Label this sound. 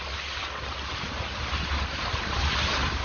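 wind and water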